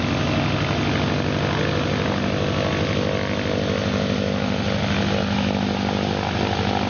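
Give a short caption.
Grumman Ag Cat biplane's radial engine and propeller running at a steady idle on the ground.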